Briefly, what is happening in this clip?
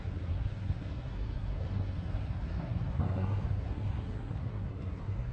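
Outdoor city street ambience: a steady low rumble with no distinct events.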